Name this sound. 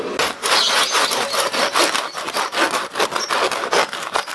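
hand saw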